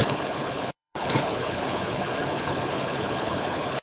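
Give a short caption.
Steady whooshing hum of a kitchen range-hood fan running over the stove.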